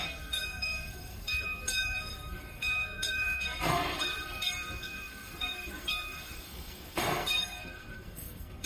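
Small steam locomotive's bell ringing steadily, struck about twice a second, as the engine passes the platform. Short bursts of steam hiss come through three times, and a longer hiss of steam comes near the end.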